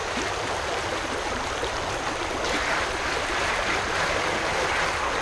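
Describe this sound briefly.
Shallow creek water rushing over rocks in a riffle, a steady even rush.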